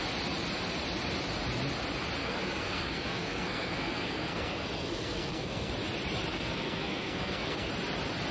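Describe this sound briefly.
Steady rushing of water pouring from a dam's discharge outlet, an even noise without letup.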